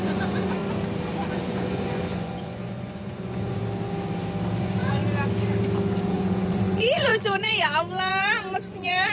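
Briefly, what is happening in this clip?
Steady low hum of building plant equipment behind louvered metal vents.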